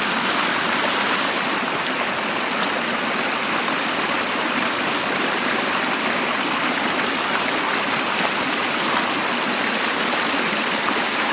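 A fast-running creek rushing steadily, a constant even wash of water with no breaks.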